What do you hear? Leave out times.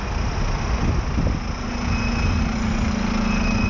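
Wind rushing over the microphone and road traffic noise while cycling along a city street.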